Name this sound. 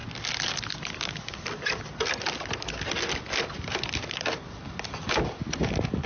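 plastic bag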